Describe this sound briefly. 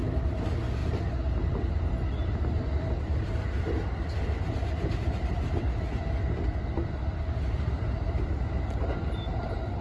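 E233-1000 series electric commuter train running on the rails, heard from the driver's cab: a steady rumble of wheels on track that grows slowly louder, with a faint whine that rises slowly in pitch as the train gathers speed.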